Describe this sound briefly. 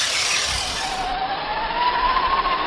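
1/10-scale RC mud trucks' electric motors and drivetrains whining as they rev through mud, the pitch rising and falling with the throttle, over the hiss of churned mud and water.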